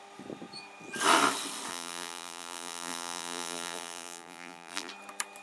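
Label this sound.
sewing machine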